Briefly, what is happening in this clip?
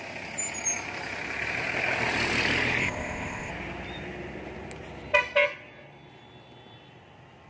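A motor vehicle passes close by on the road.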